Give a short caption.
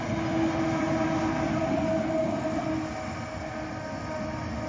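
Freight train of tank cars, boxcars and hoppers rolling past, a steady rumble of wheels on rail.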